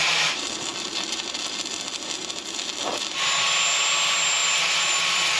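Electric angle grinder with a paper sanding wheel running against the steel hydraulic tank of a John Deere 9500 combine, roughing up the metal around a crack to prepare it for welding. A steady high whine drops out about half a second in and comes back just under three and a half seconds in.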